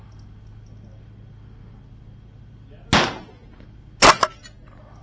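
.22 rimfire rifle shots: a quieter report about two and a half seconds in, then a loud, sharp shot about three and a half seconds in, followed a moment later by a second, smaller crack.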